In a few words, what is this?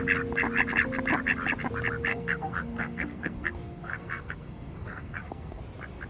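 duck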